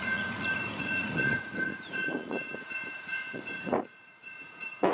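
Nathan K5HLL five-chime air horn of a BNSF GE ET44C4 locomotive sounding a steady chord on an approaching intermodal train, over the rumble of the train. A loud rushing noise swells in near the end.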